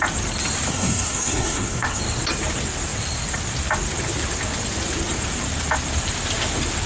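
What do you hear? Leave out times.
Crickets or similar insects making a steady high-pitched drone.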